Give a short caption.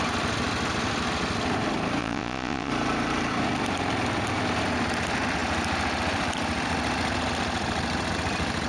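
Quad bike (ATV) engine idling steadily.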